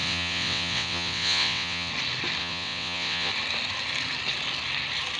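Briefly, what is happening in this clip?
Chicken livers and gizzards sizzling as they fry in a pot over onions, with a utensil now and then clicking against the pot as they are stirred.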